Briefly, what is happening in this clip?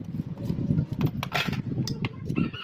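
Metal tools and aluminium engine-case parts clinking and knocking while the crankcase of a Suzuki Smash 115 motorcycle engine is worked apart by hand.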